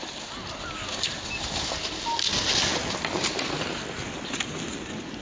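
Cross-country skis and poles on packed snow: a scraping swish with a few sharp clicks, the loudest group about two to three seconds in.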